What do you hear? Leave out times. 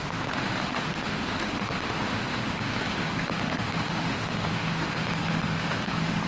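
Steady rain falling, with many separate drops ticking close by.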